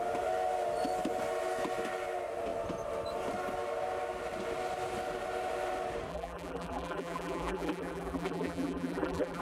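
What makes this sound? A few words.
steam whistle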